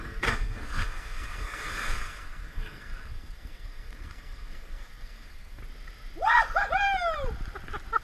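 Water splashing and gurgling, with a burst of splashing about one and a half seconds in. A person's high yell rises and falls about six and a half seconds in, and quick voices follow near the end.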